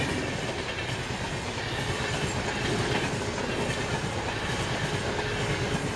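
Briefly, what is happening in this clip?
Passenger coaches of a diesel-hauled train running past at speed on the track just behind the locomotive.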